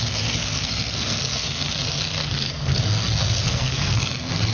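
Eight-cylinder demolition derby car engines running and revving, with a steady low engine drone.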